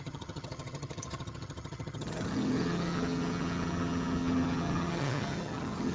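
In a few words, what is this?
ATV engine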